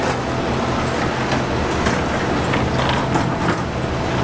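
Diesel locomotive engine idling with a steady low hum, with scattered light clicks.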